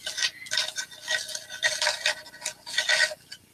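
Irregular light clicks and rustles from hands working the wreath, pushing its plastic berry picks outward through the deco mesh.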